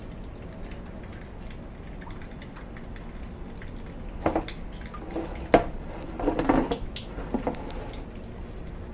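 Plastic rain barrel lid being handled and closed: a few short clatters and one sharp knock about five and a half seconds in.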